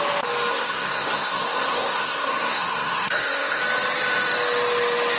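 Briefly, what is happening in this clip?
Large vertical band saw running and cutting through rough wooden slabs: a steady whine under the hiss of the blade in the wood.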